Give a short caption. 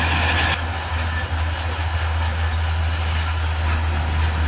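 Heavy diesel earthmoving machinery running with a steady, low engine drone.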